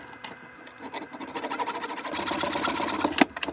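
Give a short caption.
Hand tools and small metal parts being handled and set down on a wooden machine bed: scattered clicks and clacks.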